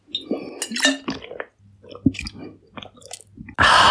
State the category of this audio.
Sound effects > Human sounds and actions